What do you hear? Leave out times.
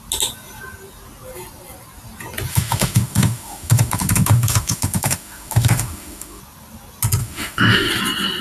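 Typing on a computer keyboard in quick runs of key clicks, with a few single clicks in the pause between the runs.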